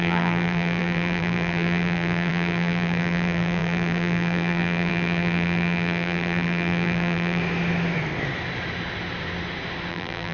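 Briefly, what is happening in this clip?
Steady machinery hum in an underground subway station, a low drone with a thin high whine.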